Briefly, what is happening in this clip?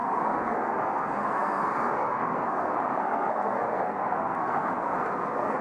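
Steady ride noise from a camera mounted on a vehicle moving along a narrow lane.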